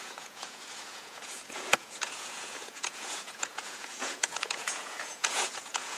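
Light clicks, taps and rustles of close handling in a small room: one sharp click about two seconds in, then a busier cluster of short scuffs and clicks in the second half.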